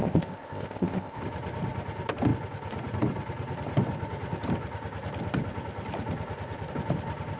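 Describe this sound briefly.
Small fishing boat's motor running steadily, with scattered light knocks over it.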